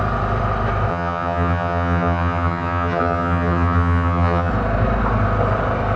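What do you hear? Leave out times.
Engine and hydraulics of a Kellfri towable backhoe running steadily under digging work, heard from inside its cab, with an even low engine hum and higher running tones that hardly change.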